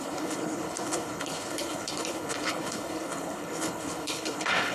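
A plastic spoon scraping and clicking against a small glass bowl while ginger-garlic paste is scooped out: a scatter of light ticks, then a sharper knock near the end, over a faint steady hum.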